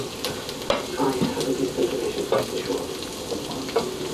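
Steady sizzle of food frying in a skillet on the stove. Three sharp knocks on the countertop, about a second and a half apart, come as biscuit dough is flattened with a glass cup.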